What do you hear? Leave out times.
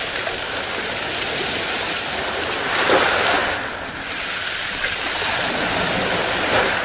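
Ocean surf.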